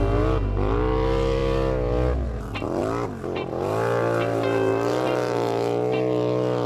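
Off-road vehicle engine revving hard, its pitch dipping and climbing again twice in the first few seconds, then holding at a steadier high pitch.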